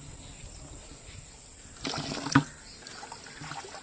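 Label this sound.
water splash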